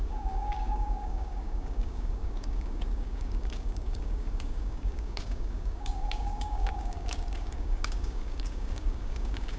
Raindrops from leaves, an owl, footsteps coming close, something´s barking close by - i doubt it´s a dog - could it be a deer?
overnight recording with SD Mixpre II and Lewitt 540s in NOS setup
Mecklenburg-Vorpommern, Deutschland